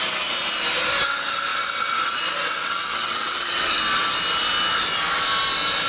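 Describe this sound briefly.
Corded circular saw running steadily through one long cut in a wooden panel, with a whining motor over the cutting noise.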